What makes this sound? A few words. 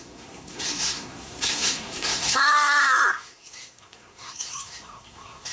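crow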